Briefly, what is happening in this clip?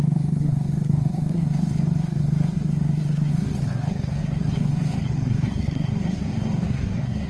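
Steady low drone of an air blower feeding the aeration lines of a biofloc fish tank.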